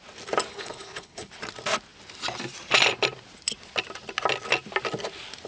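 Handling noise of the Victorinox Venture knife being set against the sharpening stones in the Pro Kit's plastic holder: a run of light clicks and rattles, with a short scraping rustle about two and a half seconds in.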